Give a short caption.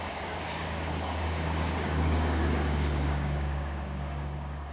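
Rushing rumble of a train of LHB passenger coaches passing at speed on welded track, wheels running on the rails.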